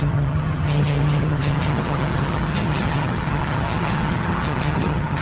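Steady loud rumble of road traffic, with a scatter of light ticks and clicks throughout.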